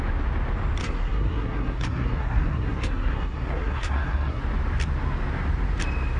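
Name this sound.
wall clock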